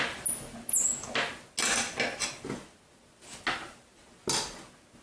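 Small metal parts of an Arctic Z1 Pro monitor arm's clamp base clicking and clinking as a fitted piece is worked off by hand: several sharp, irregular clicks and light rattles, some with a brief high metallic ring near the start.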